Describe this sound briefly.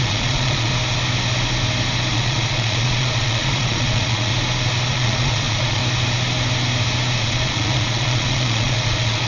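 Beriev Be-103 amphibian's twin piston engines and propellers running steadily in flight, with a low hum under heavy airflow rush on the outside-mounted camera. The landing gear is extended for the approach.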